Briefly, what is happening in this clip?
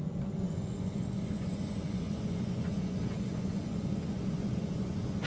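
Diesel engine of an International log truck running steadily while its knuckleboom loader works, with a hydraulic whine that slowly rises and falls as the boom moves.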